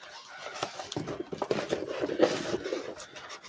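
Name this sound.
canvas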